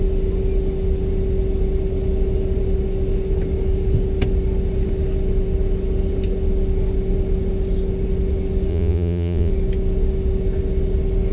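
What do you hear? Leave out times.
Steady cabin drone inside a stationary Bombardier CRJ-700 jet: a constant low rumble with an unchanging pitched hum, and a few faint clicks.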